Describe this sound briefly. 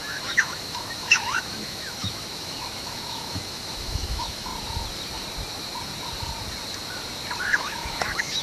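Bush ambience of many wild birds chirping and calling over a steady high-pitched buzz.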